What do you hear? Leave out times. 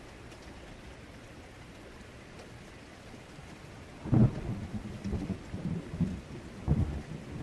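Heavy rain falling steadily, with thunder.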